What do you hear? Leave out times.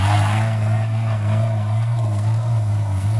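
Suzuki Vitara 4x4's engine held at steady high revs under load as it climbs a steep dirt hill.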